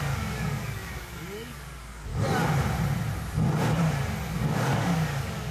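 Mercedes-AMG C63 S twin-turbo V8 revved while parked, heard from the cabin. One strong rev at the start settles back toward idle, then three quick blips follow in the second half.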